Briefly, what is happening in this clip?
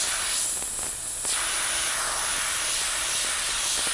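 Airbrush spraying thinned black paint.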